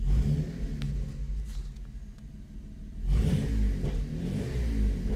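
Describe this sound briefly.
Peugeot 406 Coupé V6 with its catalytic converter removed and a full SuperSprint exhaust, being revved while stationary.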